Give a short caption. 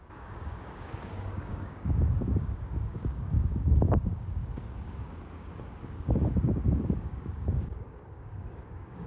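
Skateboard rolling over asphalt and paving, a rough rumble that swells and fades with gusts of wind on the microphone, with a few sharp clacks from the board along the way.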